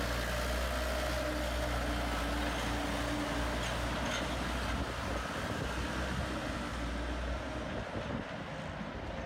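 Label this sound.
telehandler engine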